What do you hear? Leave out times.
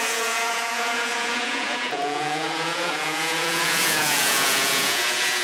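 Racing motorcycle engines at high revs as the bikes accelerate, the pitch climbing and dropping back several times with the upshifts.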